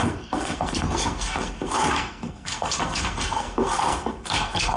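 A spoon stirring icing sugar and water in a stainless steel bowl, scraping and clinking against the metal in quick, irregular strokes as the glaze is mixed.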